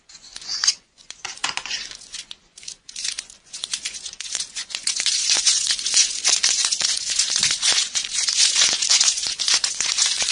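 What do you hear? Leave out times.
Thin plastic candy wrapper crinkling and tearing as a lollipop is unwrapped by hand.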